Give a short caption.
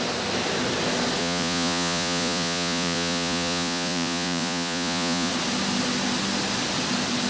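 Zinser simplex roving frame running at speed amid other spinning-mill machinery: a loud, steady rushing whir with a low hum underneath.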